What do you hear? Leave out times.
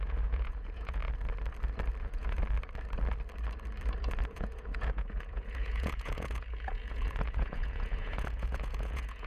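Wind buffeting the microphone of a handlebar-mounted camera on a cyclocross bike ridden fast over rough grass and dirt, with the bike rattling and clattering continuously over the bumps.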